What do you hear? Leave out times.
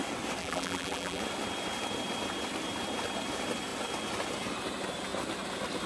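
Tube-well electric pump running.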